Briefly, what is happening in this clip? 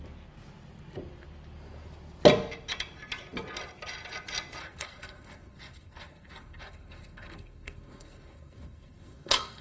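Metal tools and suspension parts clinking and knocking in scattered strikes during hand work on a car's front hub.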